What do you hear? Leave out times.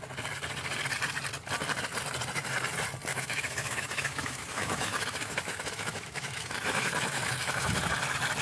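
Homemade remote-controlled plow robot driving on its wheel motors, its plow blade scraping and pushing through snow on pavement. The sound rises and falls as it works.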